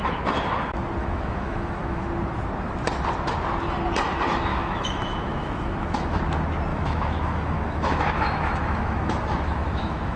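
Steady hall noise inside an indoor tennis dome, with a few sharp, scattered knocks of tennis balls being bounced or struck.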